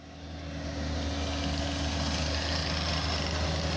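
Bobcat T320 compact track loader's diesel engine running steadily as the machine works loose dirt, growing louder over the first second.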